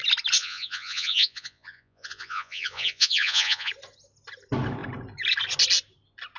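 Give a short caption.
A flock of budgerigars chirping and chattering: many quick, high chirps overlapping in dense runs, broken by a few short pauses.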